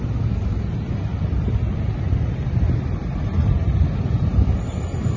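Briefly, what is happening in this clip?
Road traffic: motorcycles and light vehicles passing on a city street, a steady low rumble of engines and tyres.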